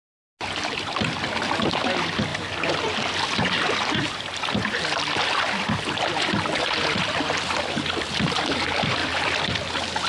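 Paddles of a bell boat crew splashing in the water, with irregular sharp splashes and knocks about one to two a second; the sound starts abruptly under half a second in.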